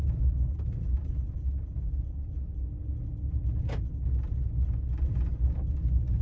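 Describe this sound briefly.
Ram ProMaster camper van driving on an unpaved road.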